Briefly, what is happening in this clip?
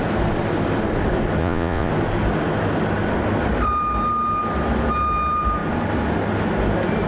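New Holland L328 skid steer loader's diesel engine running steadily while working a compost-mixing bucket.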